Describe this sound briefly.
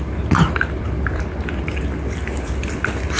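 Two French bulldogs gnawing on deer antlers: teeth grinding and scraping on hard antler.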